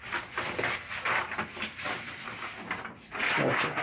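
Paper sheets being rustled and shuffled, with scraping handling noises, loudest about three and a half seconds in.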